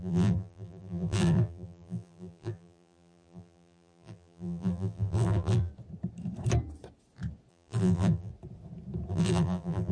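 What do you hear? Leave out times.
A car key being turned on and off in the ignition switch again and again.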